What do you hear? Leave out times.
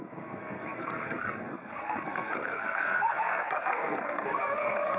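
Electric RC racing outrigger boats at full speed, the high whine of their motors and propellers wavering up and down in pitch as the hulls hop over choppy water.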